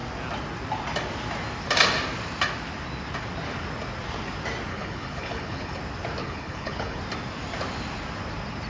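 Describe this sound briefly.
Golf driver striking a ball off the tee.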